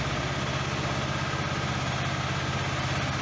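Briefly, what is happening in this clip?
Engine of a 4LZ-1.0 mini tracked rice combine harvester running steadily while the machine is driven.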